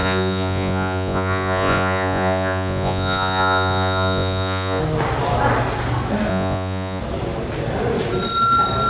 Goddes of Mercy Temple, Kau Cim oracle sticks, bells
(zoom h2, binaural)